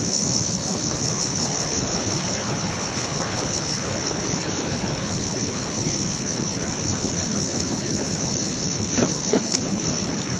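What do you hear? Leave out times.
Steady high-pitched drone of a chorus of insects, over a steady rushing background noise.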